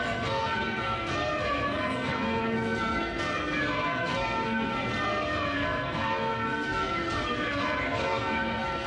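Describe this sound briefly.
A ring of eight church bells, mostly cast by John Taylor & Co. with two Whitechapel trebles, rung full circle by hand from the ringing room below. The bells strike one after another in steady, evenly spaced falling sequences that repeat over and over, each stroke ringing on into the next.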